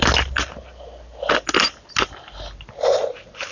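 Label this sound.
toy train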